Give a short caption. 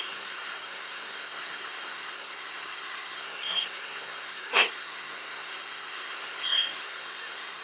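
Marmot giving its alarm call.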